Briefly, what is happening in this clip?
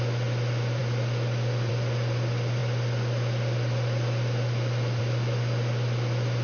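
Steady low hum with a faint even hiss underneath, unchanging throughout: background room tone with no distinct event.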